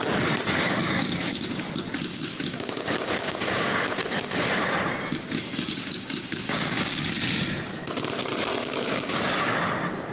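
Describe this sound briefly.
Aerial fireworks bursting overhead in a continuous barrage of rapid crackling pops and bangs.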